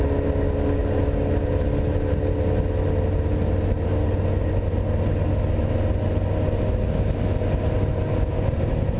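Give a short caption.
A 1992 Jeep Cherokee XJ's 4.0 HO straight-six, with a Flowmaster muffler, heard from inside the cabin while driving.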